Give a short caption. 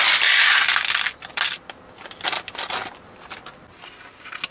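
Small plastic building bricks clattering. Scattered single clicks come first.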